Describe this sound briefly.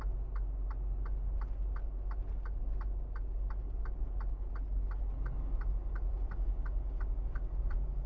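Semi truck's engine and road noise droning steadily, heard inside the cab.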